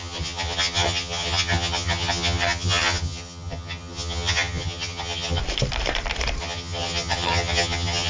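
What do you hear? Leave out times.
Close handling noise: irregular rubbing, scraping and crackling with scattered small clicks and knocks as a vintage Wahl barber clipper is worked on by gloved hands over kraft paper, over a steady low hum.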